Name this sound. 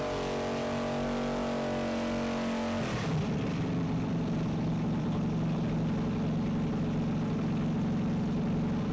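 tractor engine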